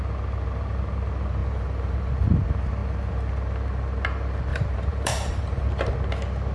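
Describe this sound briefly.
Plastic parts of a small mini air-cooler fan being handled, giving a few scattered clicks and knocks over a steady low hum.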